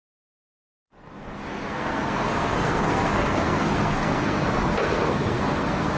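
After about a second of silence, a steady rumbling background noise with a faint hum fades in and holds, with one short knock about five seconds in.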